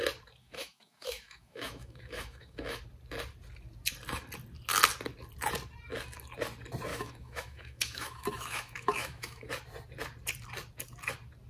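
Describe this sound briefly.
Close-miked chewing of crisp fried battered food.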